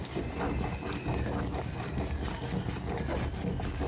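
A utensil stirring flour paste as it cooks in a pot, with irregular light knocks and scrapes against the pot.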